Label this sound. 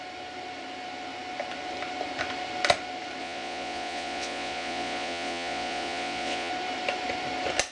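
multimeter case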